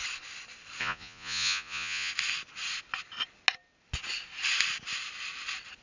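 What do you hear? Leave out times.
Close rustling and rubbing right at the microphone in irregular bursts, broken by a few sharp knocks.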